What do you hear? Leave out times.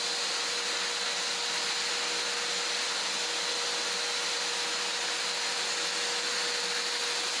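Steady machinery hum and hiss from a 1988 Minster 400-ton mechanical press and the shop around it, with no repeating press strokes.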